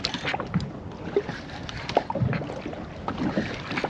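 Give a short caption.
Water sloshing against the hull of a small fishing boat, with scattered light knocks and clicks coming at irregular moments.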